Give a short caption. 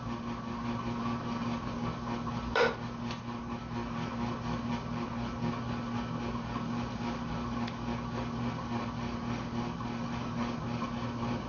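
Steady low background hum, like a fan or electrical equipment in a small room. Three sharp clicks stand out.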